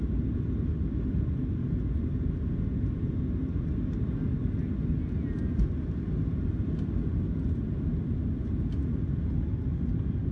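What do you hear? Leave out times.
Boeing 737-700 cabin noise during the takeoff roll and liftoff: the CFM56-7B engines at takeoff thrust make a steady, deep, loud rumble.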